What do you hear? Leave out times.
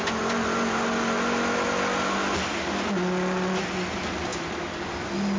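Volvo 850 race car's five-cylinder engine heard from inside the cabin, running hard under load on track. The steady engine note breaks off and drops again and again as the driver shifts gears and lifts for corners.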